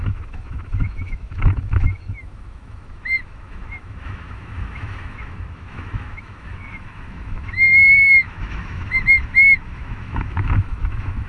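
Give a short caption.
Mountain bike brakes squealing in repeated short, high chirps.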